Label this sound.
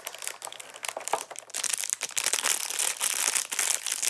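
packaging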